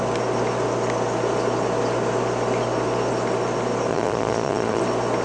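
Steady low hum with a faint hiss from running aquarium equipment, unchanging throughout.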